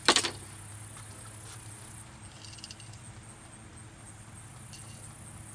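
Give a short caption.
Fillet knife working through a bass on a table.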